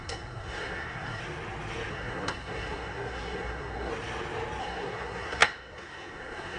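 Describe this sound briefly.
Kitchen knife tapping a ceramic plate while cutting raw squid: a few light clicks.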